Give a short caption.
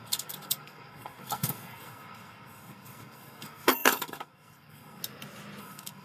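Light metal and plastic clicks and rattles from a golf bag pull cart's frame and bracket being handled as the bracket is taken off.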